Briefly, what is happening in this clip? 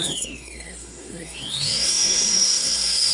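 Dental handpiece with a burr, whining.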